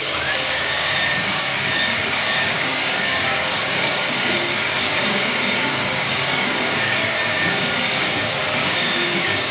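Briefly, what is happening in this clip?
Schenley cordless wet-dry vacuum mop running steadily while mopping a hardwood floor: an even rush of air and brush roll, with a steady high whine from the motor.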